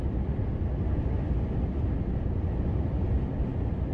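Steady low rumble inside a moving lorry's cab: engine and road noise.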